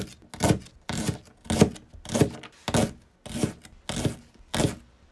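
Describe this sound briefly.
Kitchen knife slicing a green onion on a TPU cutting board, a mix of soft rubber and hard plastic.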